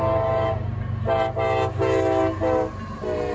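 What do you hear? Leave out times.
CSX freight diesel locomotives' air horn blowing for a grade crossing.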